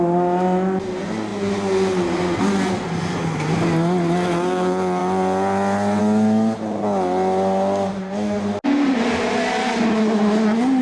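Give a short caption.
Rally car engines revving hard, the pitch climbing and dropping again and again through gear changes.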